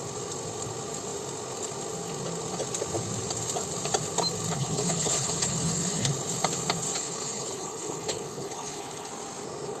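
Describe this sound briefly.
Kitchen stovetop cooking: a steady mechanical hum with hiss underneath, and scattered light clicks and taps of utensils against a frying pan as food is added and stirred.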